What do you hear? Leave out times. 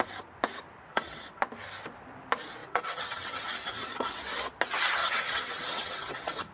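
Stick of chalk scraping across a blackboard in drawing strokes: a scratchy rasp broken by many short pauses between strokes.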